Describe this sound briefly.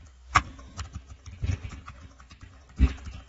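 Computer keyboard typing.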